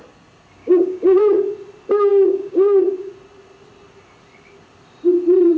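Recorded owl hooting: a run of four low hoots, then after a pause two more near the end.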